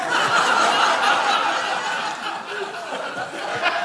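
Studio audience laughing, breaking out suddenly and carrying on throughout.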